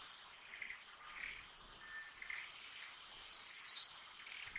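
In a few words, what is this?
bird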